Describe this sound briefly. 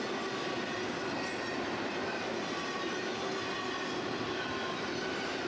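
Double-stack intermodal freight train rolling through a grade crossing, its wheels clattering over the rails, with the crossing signal bells ringing.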